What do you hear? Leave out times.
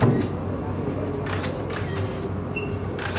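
Steady room noise with a low hum and faint background talk, broken by sharp clicks at uneven intervals, about eight in all.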